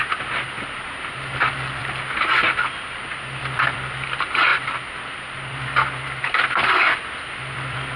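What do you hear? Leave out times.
Steel plastering trowel scraping and tapping against a hawk and wet render while a window reveal is plastered: an irregular string of sharp clicks and short scrapes.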